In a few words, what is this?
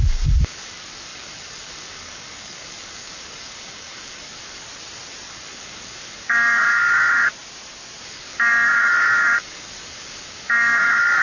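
emergency alert tone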